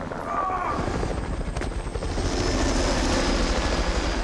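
Helicopter rotor chopping with a rapid, steady beat under a rushing noise, growing louder about two seconds in.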